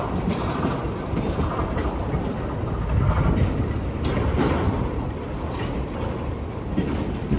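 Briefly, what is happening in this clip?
Freight train of railroad tank cars rolling past, a continuous rumble of the cars with irregular clicks and knocks from the wheels on the rails.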